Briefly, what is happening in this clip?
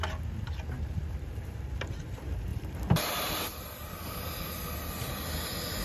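Case 150 steam traction engine working under load while hauling a gang plow: a steady low rumble with a few faint knocks.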